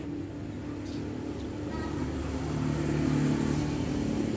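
Street traffic: a motor vehicle's engine running close by, getting louder about halfway through as it nears.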